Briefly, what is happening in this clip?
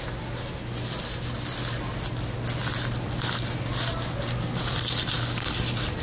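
A knife sawing horizontally through a sponge cake.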